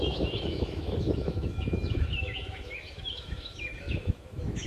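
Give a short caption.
Several songbirds singing, with repeated phrases that run downward in pitch, over a low, uneven rumbling noise.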